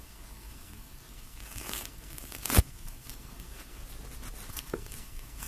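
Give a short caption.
Marshmallow being torn apart by hand close to the microphone: sparse, sticky crackles and small clicks.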